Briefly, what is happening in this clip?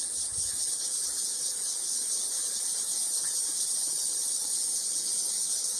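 Steady, shrill chorus of insects, a continuous high-pitched buzzing trill with a fast pulse.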